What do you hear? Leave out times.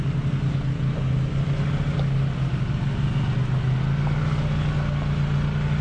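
Quad bike (ATV) engine running steadily while riding.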